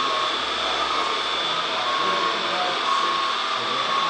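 Radio-controlled Volvo model wheel loader's electric drive and hydraulic pump running with a steady high whine as the bucket is raised. The pitch steps slightly up and down.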